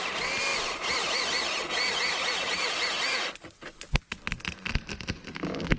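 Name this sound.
chainsaw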